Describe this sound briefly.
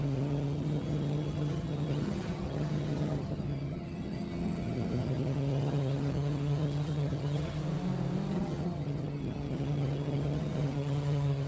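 DJI Phantom quadcopter's motors and propellers buzzing close to the on-board camera, the pitch rising and falling again and again as the drone manoeuvres, over a steady high whine.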